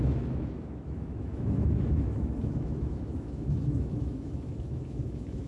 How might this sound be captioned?
Sound effects > Natural elements and explosions
THUN-Samsung Galaxy Smartphone, CU Loud Boom, Rolls, Slight Crash, Heavy Rain Nicholas Judy TDC
A loud thunder boom and rolls with slight crash and heavy rain.